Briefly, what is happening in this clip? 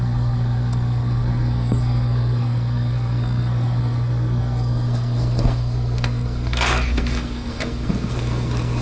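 A steady low electrical hum, with a few short knocks and rustles scattered over it.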